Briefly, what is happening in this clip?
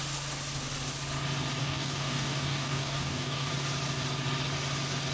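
Pressure washer engine running steadily under a constant hiss.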